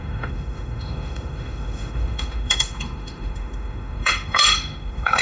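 Ceramic bowl and plate clinking against each other as the bowl is lifted and set back down: three sharp clinks about halfway through, the middle one the loudest, after a few lighter clicks of wooden chopsticks being picked up off the plate.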